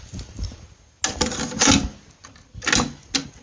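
Teac W-600R double cassette deck being operated by hand: a series of sharp plastic clicks and clunks from its buttons and cassette transport. The loudest clunk comes about one and a half seconds in.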